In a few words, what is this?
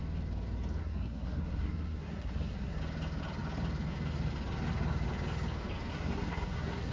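boat engine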